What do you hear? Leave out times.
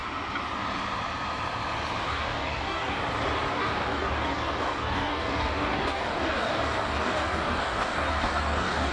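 Diesel locomotive in NIAG livery passing by light.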